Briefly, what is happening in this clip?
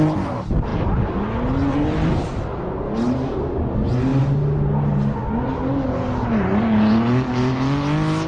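Drift cars sliding sideways at full throttle: engines revving hard, pitch swinging up and down again and again, over continuous tyre screech.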